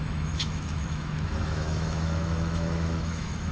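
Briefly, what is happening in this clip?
A motor engine running steadily with an even, low hum.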